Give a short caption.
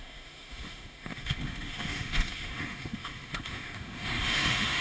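Skis scraping and hissing over packed snow through a run of turns.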